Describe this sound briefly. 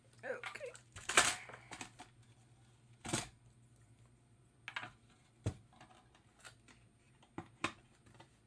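A wooden tabletop easel being set up and a hardboard painting panel set and adjusted on it: a run of knocks and clatters of wood and board.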